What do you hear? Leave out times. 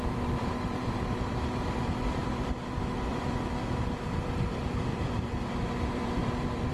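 Engine of a moving road vehicle running at a steady note under heavy wind and road noise.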